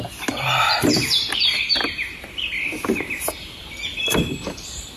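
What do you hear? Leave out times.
Small birds chirping and singing.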